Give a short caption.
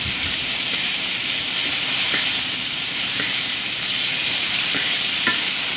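Sliced onions sizzling steadily as they fry in butter in a metal skillet, with a fork stirring them and clicking against the pan now and then.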